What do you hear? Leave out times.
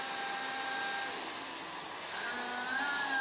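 Water truck's spray pump whining at a steady pitch over the hiss of water jetting from the rear spray heads.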